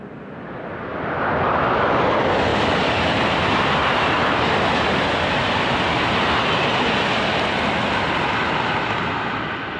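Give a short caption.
Loud rushing noise of a vehicle passing unseen.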